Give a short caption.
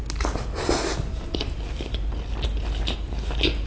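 A person biting into a chicken burger with onion rings and chewing, with crisp crunches and wet chewing clicks.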